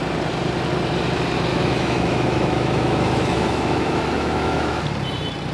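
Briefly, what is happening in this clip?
Small motorcycle's engine running under the rider, with road and wind noise.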